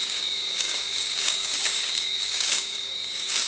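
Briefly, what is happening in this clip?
Crinkling of a plastic bag and scattered clicks of hard plastic parts as a microphone shock mount is handled and lifted out of a foam-lined box. Under it runs a steady high-pitched insect chorus.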